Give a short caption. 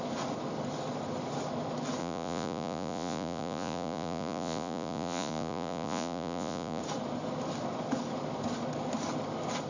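Metal spatulas chopping and scraping a tomato and cream mixture on a chilled metal pan.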